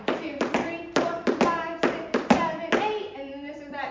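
Tap shoes striking the studio floor in a quick, uneven rhythm of about a dozen sharp taps as push steps are danced, with a woman's voice sounding the rhythm between them.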